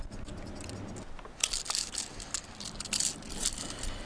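Wind buffeting the microphone with a steady low rumble, and in the middle a run of sharp crackles and rattles from handling as a lure is worked free of a largemouth bass's mouth.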